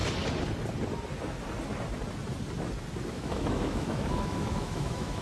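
Thunder and heavy rain, coming in suddenly just after the start and continuing loud and steady, with a deep rumble underneath.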